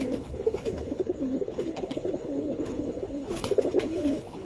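Domestic pigeons cooing: low, wavering coos overlapping without a break, with a few sharp clicks, the loudest a little over three and a half seconds in.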